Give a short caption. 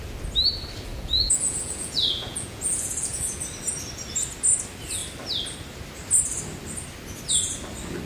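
Wild birds calling: a steady run of short, high chirps and quick downward-sweeping whistles from several birds, over a faint steady background noise.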